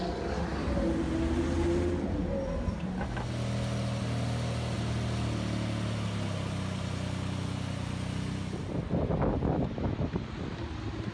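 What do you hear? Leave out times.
Supercar engines revving and accelerating hard, one car after another, the pitch climbing through the gears several times.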